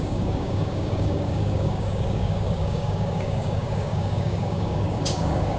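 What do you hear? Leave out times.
Beijing Subway Line 8 train heard from inside the carriage: a steady low rumble of the running train as it pulls into a station.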